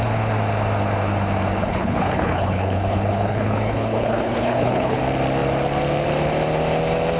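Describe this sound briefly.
Air-cooled Volkswagen flat-four engine of a Formula Vee race car at racing speed, heard onboard.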